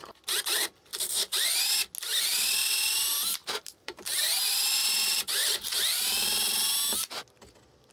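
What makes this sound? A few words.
cordless drill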